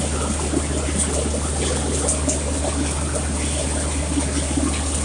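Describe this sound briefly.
Manual metal arc (stick) welding arc crackling and sizzling steadily, with a few sharper pops, over a low steady hum.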